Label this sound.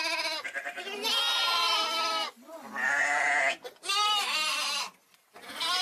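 sheep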